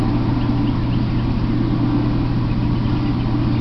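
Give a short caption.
Steady low hum with faint bird chirps now and then.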